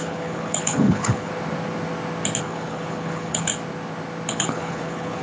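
Computer mouse clicking: about five clicks spaced roughly a second apart, each a quick pair of sharp ticks from the button going down and up, over a faint steady electrical hum.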